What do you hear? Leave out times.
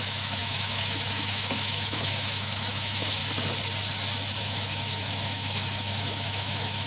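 Sliced onions sizzling in hot vegetable oil in a metal wok-style pan while a wooden spoon stirs them.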